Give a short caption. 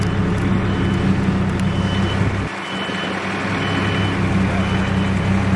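Tractor engine running steadily while it tows a disabled car on a chain, with a regular high beep repeating through most of it.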